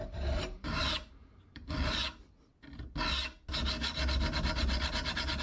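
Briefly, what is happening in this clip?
Flat hand file scraping across the steel of an old adjustable wrench in a series of strokes.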